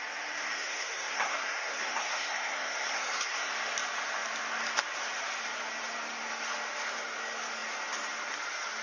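Chairlift top-station machinery giving a steady low hum, with a few sharp clicks and knocks as the chair runs through the station, over a steady rush of wind and skis sliding off the chair onto the snow of the unloading ramp.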